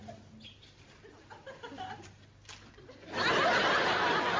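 Studio audience laughing: a loud swell of laughter breaks out about three seconds in, after a quieter stretch with a few faint sounds.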